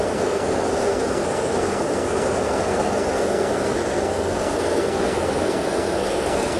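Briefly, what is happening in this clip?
Tractor-driven wheat thresher running hard while wheat stalks are fed in: a loud, steady, dense machine noise with the tractor's engine note underneath.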